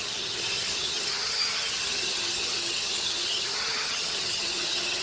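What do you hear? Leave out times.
Angle grinder with an abrasive cut-off disc running under load, cutting through a round steel pipe while it is worked around the circumference.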